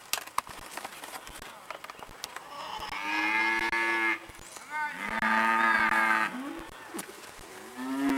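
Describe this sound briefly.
Cattle mooing.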